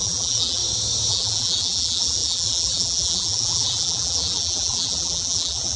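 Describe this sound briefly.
A chorus of cicadas singing.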